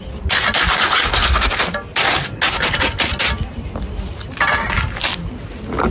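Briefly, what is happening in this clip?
Square steel trowel scraping and working a wet concrete bed in several gritty bursts, with sharp clicks of the blade against the stone.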